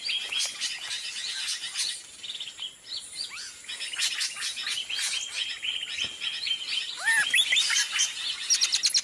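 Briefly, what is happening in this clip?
Drongo (trigunting) lure calls: a noisy, unbroken chatter of rapid chirps and whistles, with an occasional downward-sliding whistle. This is the agitated 'ribut' calling used to draw birds in.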